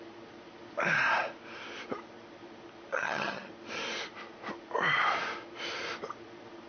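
A man's hard exhales during reps of dumbbell flyes, about one every two seconds, three in all. Each starts with a short grunt that falls in pitch and is followed by a quicker, quieter breath in.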